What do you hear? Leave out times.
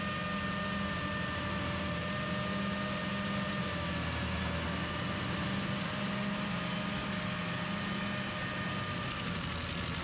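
Carlton 7015 tracked stump grinder running hard with its cutter wheel grinding into a stump.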